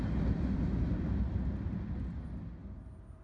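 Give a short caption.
Freight train of tank cars and covered hoppers rolling past: a steady rumble and clatter of wheels on rail.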